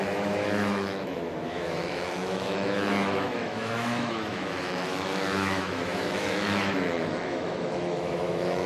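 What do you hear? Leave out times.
Several racing underbone motorcycles at full throttle, passing one after another. Their engines rev hard and shift gears, so the pitch keeps rising and falling as each bike goes by.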